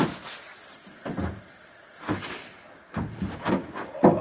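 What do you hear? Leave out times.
Long sawn timber boards being slid out of a pickup bed, knocking and scraping against each other and the truck: a handful of separate wooden knocks and clatters.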